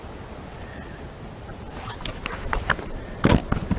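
Camera handling noise as the camera is moved down onto the stone pool edge. Quiet at first, then about halfway in a few sharp clicks and knocks, with the deepest knock a little after three seconds in.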